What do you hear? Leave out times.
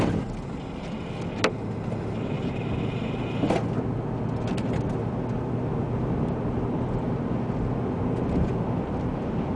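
Windstorm and road noise heard from inside a moving car: a steady, loud rush of wind buffeting the car.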